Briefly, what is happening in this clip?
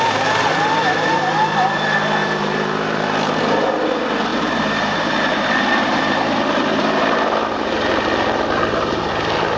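Helicopter passing low overhead.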